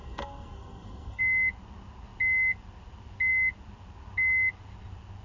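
Microwave oven's end-of-cycle beeper: a click, then four short beeps on one high tone, about a second apart, over a low steady rumble. The beeps signal that the heating cycle has finished.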